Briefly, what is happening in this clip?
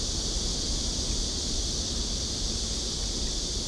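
Wind rumbling on the microphone under a steady high hiss.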